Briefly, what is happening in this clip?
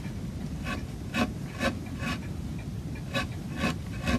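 Needle file and small paring tool scraping the sawn edges of a thin oak fretwork piece in short, irregular strokes, cleaning up the cuts.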